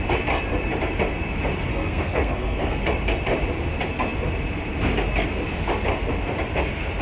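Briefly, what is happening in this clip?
Passenger coaches rolling past on the track, their wheels clattering steadily over the rail joints.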